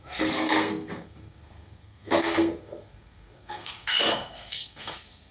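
Screwdriver prying at the lid of a metal paint tin: metal-on-metal clinks and scrapes, three louder ones about a second and a half apart, each with a short ring.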